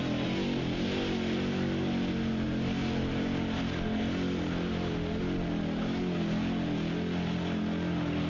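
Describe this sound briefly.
Mud-bog truck's engine running hard at high revs through a mud pit, its pitch wavering up and down.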